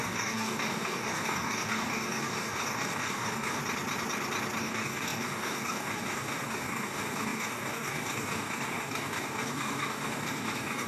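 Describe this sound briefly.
Diesel engine of heavy earthmoving machinery idling, loud and steady.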